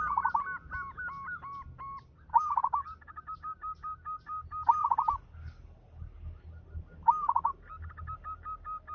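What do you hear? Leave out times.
Zebra doves (perkutut) singing.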